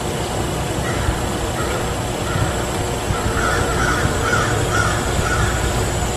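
A crow cawing repeatedly, faint at first, then a quick run of about five louder caws in the second half.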